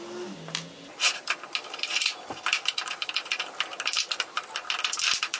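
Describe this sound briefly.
Small steel C-clamps on a knife handle being worked by hand.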